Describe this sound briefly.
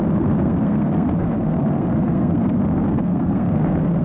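Boeing 737-800's CFM56-7B jet engines and airflow heard inside the passenger cabin during the climb-out after takeoff: a loud, steady, deep rushing drone that does not change.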